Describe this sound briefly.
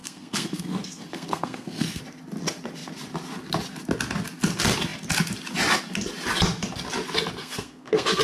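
A cardboard box being handled and opened by hand.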